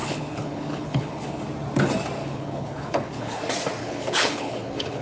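Light clicks and knocks, the sharpest about one and a half seconds in, with brief rubbing, from hands working a small rubber hose off the plastic air intake duct.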